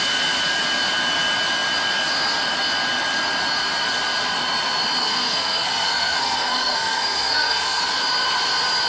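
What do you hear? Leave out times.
Self-propelled railway snow blower running while it clears the tracks, its engine and blower giving a steady, high-pitched whine.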